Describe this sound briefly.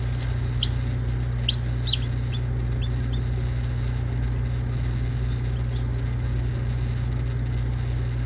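Steady low hum of an egg incubator.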